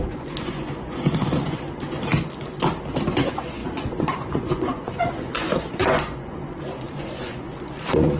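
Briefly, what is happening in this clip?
Cardboard box being unboxed by hand: scissors slitting the packing tape, cardboard flaps folded and rustling, and an inner box and foam-packed item handled, giving a string of irregular knocks and scrapes with a few sharp bumps.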